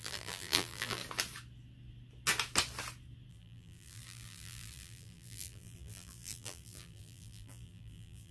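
A paper seed packet being opened and handled: dense crinkling and rustling of paper for about two seconds, a few sharper crackles about two and a half seconds in, then softer rustling and scattered clicks as seeds are tipped out into a hand.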